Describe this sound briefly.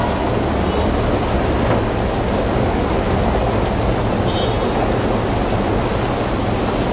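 Rain falling steadily, an unbroken even hiss.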